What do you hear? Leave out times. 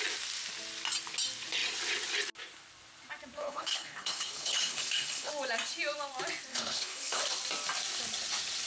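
Chopped garlic and spring onion frying in hot oil in a metal wok, sizzling while a metal spatula stirs and clicks against the pan.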